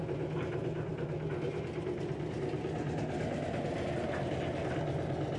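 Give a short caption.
Baromix Commodore 4/3 cement mixer's small engine running steadily, driving the empty drum.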